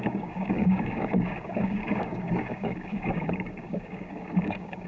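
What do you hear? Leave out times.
Canoe paddles digging and pulling through the water, with splashing along the wooden hull of a 24-foot war canoe, and a few sharp knocks.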